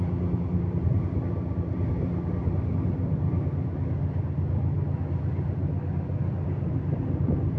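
Speedboat engine running steadily, a low even hum with no change in pitch.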